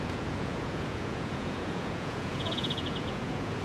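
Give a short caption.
Steady outdoor background hiss.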